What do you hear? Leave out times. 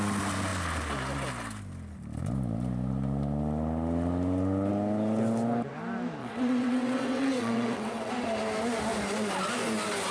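Rally cars' engines on a tarmac stage.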